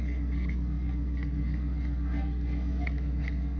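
Steady low mechanical hum from a running motor, with a faint regular pulsing about three times a second.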